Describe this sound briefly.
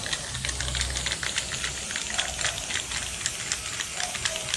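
Aerosol spray paint can hissing as paint is sprayed onto a wall in long, steady passes.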